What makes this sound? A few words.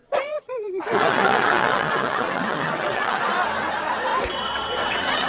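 audience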